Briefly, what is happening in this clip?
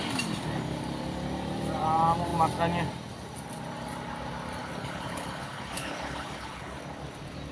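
Motor vehicles passing on the road.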